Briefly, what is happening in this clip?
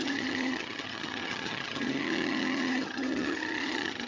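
Dirt bike engine chugging at low revs with a fast, even pulse.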